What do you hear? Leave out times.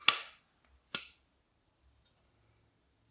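Giant Mouse Jagt folding knife being worked by hand: a string of sharp metallic clicks, irregularly spaced, as the blade is opened and snapped shut.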